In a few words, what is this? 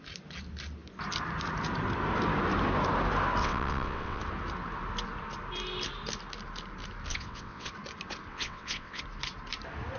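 fish scaling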